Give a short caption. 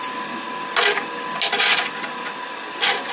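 Wire-feed welder arc crackling and hissing in bursts.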